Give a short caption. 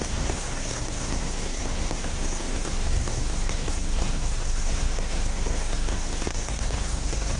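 Steady hiss of a silent film transfer with a faint low hum and a few faint clicks.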